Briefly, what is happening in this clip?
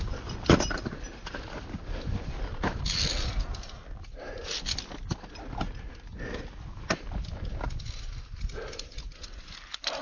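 Via ferrata lanyard carabiners clicking and clinking against the steel safety cable and each other as a climber moves along the cable, with loose metal gear jangling and scraping over rock and snow. Wind rumbles on the microphone underneath.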